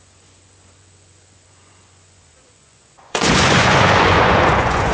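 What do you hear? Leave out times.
Binary explosive packed in a car goes off, set off by a Glock pistol shot.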